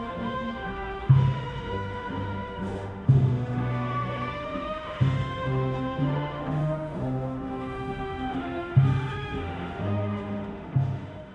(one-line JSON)
{"title": "Dingli, Malta - passion play, procession", "date": "2017-04-08 17:50:00", "description": "a passion play procession heard in the streets of Dingli, Malta\n(SD702 AT BP4025)", "latitude": "35.86", "longitude": "14.38", "altitude": "233", "timezone": "Europe/Malta"}